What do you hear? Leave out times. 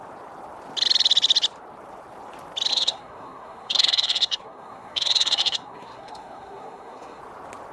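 Crested tit giving its purring, trilled call over and over.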